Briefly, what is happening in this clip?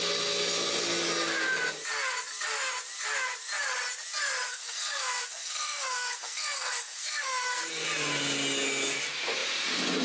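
Angle grinder with a cut-off disc running.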